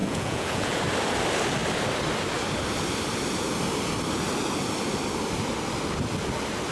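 Sea surf breaking and washing onto the beach in a steady rush, with wind buffeting the microphone.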